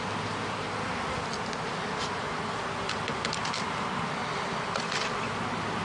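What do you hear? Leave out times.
Honeybees buzzing steadily around an open hive.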